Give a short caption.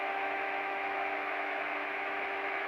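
Steady background hiss with a constant low hum and a faint higher tone, unchanging and with no distinct events, as picked up by a trail camera's microphone.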